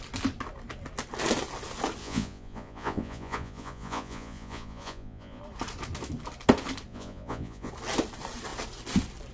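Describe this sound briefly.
Foil-wrapped trading card packs crinkling and tearing as they are handled, in a run of irregular rustles and rips.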